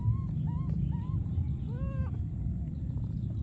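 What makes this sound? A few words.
monkey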